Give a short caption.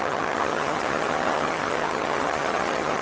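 Mountain stream rushing over rocks.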